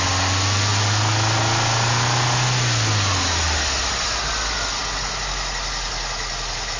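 Ford Escort Mk3 1.6 four-cylinder engine on twin Weber 40 DCNF carburettors, held at raised revs and then dropping back to idle about three and a half seconds in. A Colortune plug in one cylinder shows a blue flame, the sign that the air-fuel mixture is now close to right.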